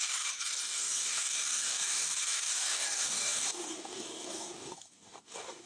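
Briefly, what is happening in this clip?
Hand ice auger drilling into lake ice, its blades scraping and crunching through the ice.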